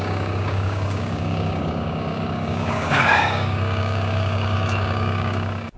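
Semi truck's diesel engine idling steadily, with a short noisy burst about halfway. Near the end the sound cuts out for a moment and returns louder.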